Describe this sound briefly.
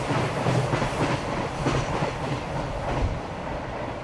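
Freight container train hauled by an EH500 electric locomotive passing close by, its wagon wheels clattering rhythmically over the rail joints.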